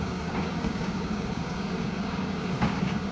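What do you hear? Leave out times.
Tata Hitachi Zaxis 220 excavator's diesel engine and hydraulics running steadily under work.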